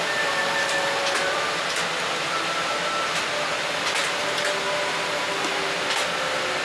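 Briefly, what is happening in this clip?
Steady hiss of a Boeing 787-8's cabin air conditioning at the gate, with several sharp clicks and knocks scattered through it from passengers boarding.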